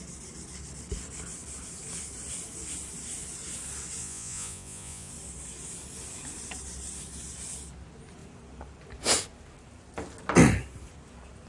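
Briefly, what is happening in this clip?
Handheld whiteboard duster rubbing across a whiteboard, erasing marker writing.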